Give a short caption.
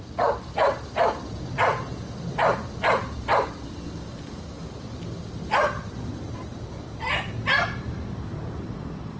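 A dog barking, about fifteen short barks coming singly and in quick runs of two to four, over a low steady hum.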